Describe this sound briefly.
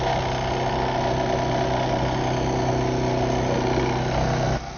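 Steady mechanical hum of a running motor.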